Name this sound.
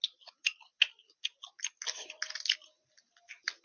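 chewing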